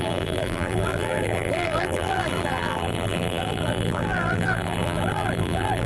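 Several men shouting and calling over one another, over a steady low street rumble.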